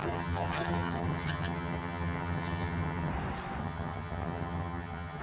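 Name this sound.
toolbox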